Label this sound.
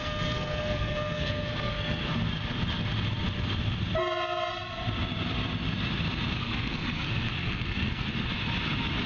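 freight train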